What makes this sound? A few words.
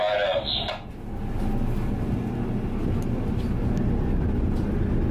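boat engine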